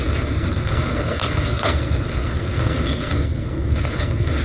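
Two sharp clicks, a little under half a second apart, over a steady low hum of room noise.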